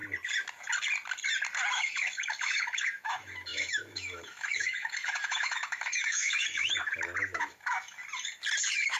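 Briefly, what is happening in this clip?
Male budgerigar chattering and warbling on and on: a rapid, busy stream of high chirps, clicks and squawks.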